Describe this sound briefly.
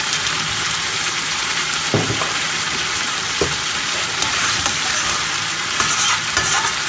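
Chicken karahi in a thick curry sauce frying in a metal karahi, with a steady sizzle, as a spoon stirs it. The spoon knocks against the pan a few times.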